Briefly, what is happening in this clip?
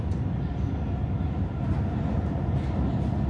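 Stockholm metro train running, heard from inside a passenger car: a steady low rumble of wheels and running gear with a few faint clicks.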